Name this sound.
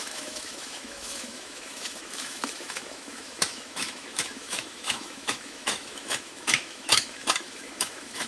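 hand tool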